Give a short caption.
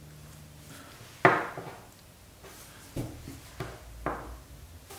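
Small nickel-plated steel sockets set down one at a time on a workbench.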